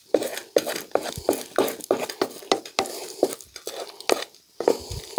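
Wooden spatula scraping and knocking against a frying pan while stirring scrambled eggs: a quick run of strokes about three a second, spacing out toward the end.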